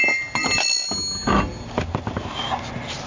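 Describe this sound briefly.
Steel car wheel being pulled off its hub, with knocks, clicks and scraping of metal parts and rubber tyre on concrete.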